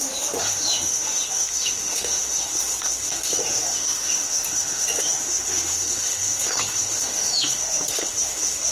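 Insects chirring: a steady, high, rapidly pulsing trill with no break. A few short falling chirps and some faint scattered clicks sound over it.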